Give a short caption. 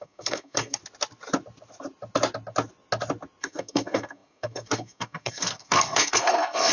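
Irregular plastic clicks, knocks and rattles from a plastic toy M16A4 rifle being handled on a wooden table, its magazine and parts being worked by hand.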